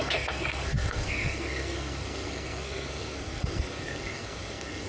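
A quick cluster of short sharp clicks and scrapes in the first second, then a quiet outdoor background with a few faint bird chirps.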